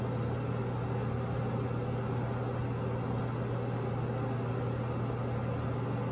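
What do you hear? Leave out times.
A steady machine hum with an even hiss, unchanging throughout.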